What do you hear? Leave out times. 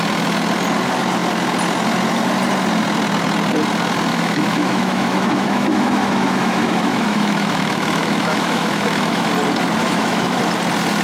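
L&T Case 851 backhoe loader's diesel engine running under working load as the backhoe digs rubble, its note rising and falling with the hydraulics. A few sharp knocks of the bucket against rubble stand out above it.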